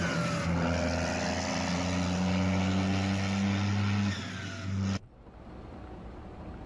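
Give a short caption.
Car engine running loud, its pitch stepping up and down.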